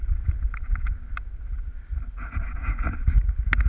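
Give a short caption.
Wind buffeting the microphone with a heavy rumble, as a mountain bike rides fast down a rough dirt trail, with irregular clicks and rattles as it jolts over bumps.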